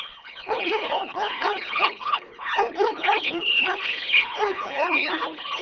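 Several dogs barking at once in a dense, overlapping chorus that cuts off abruptly near the end.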